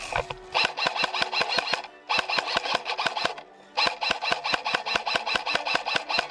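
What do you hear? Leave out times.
Airsoft electric rifle firing three fully automatic bursts of rapid, evenly spaced shots.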